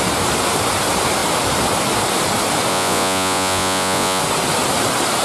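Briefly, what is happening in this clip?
Heavy rain falling steadily in a downpour.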